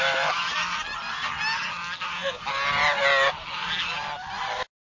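Domestic geese honking at close range: a short burst of honks at the start and a longer, louder run about three seconds in. The sound cuts off suddenly near the end.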